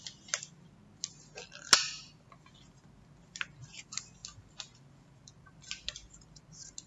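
A package being handled and opened for unboxing: scattered crinkles and clicks of its wrapping, with one loud sharp crack about two seconds in.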